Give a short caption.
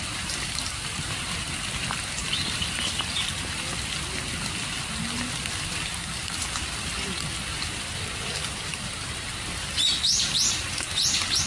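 Outdoor ambience: a steady low rumble with scattered faint ticks from light rain, and a bird chirping softly now and then.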